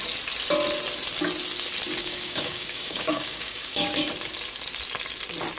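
Chopped garlic and onion sizzling in hot oil in a stainless steel pot, a steady frying hiss, while a metal spoon stirs and scrapes them. The spoon clinks sharply against the pot about two seconds in and again about three and a half seconds in.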